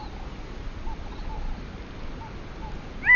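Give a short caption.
Birds calling outdoors.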